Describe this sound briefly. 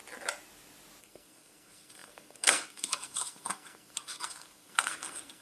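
A small paperboard box being opened by hand and the plastic dock and inner packaging taken out.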